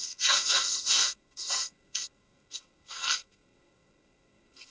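Short scraping and rubbing noises close to the phone's microphone, in a cluster of uneven bursts over the first three and a half seconds, with a faint one near the end.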